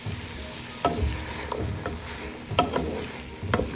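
Vegetables (green beans, carrots and spring onions) sizzling as they fry in a pot. From about a second in, a spoon stirs them, with half a dozen knocks and scrapes against the pot.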